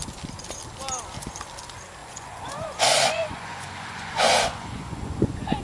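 Horse's hoofbeats on grass as a loose Saddlebred slows from a trot and stops. Two short, loud, breathy bursts come in the second half, about a second and a half apart.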